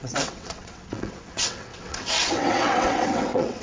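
People's voices without words: brief breathy sounds, then a longer breathy vocal sound for about a second, ended by a sharp click.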